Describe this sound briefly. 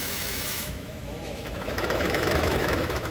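Industrial machinery running.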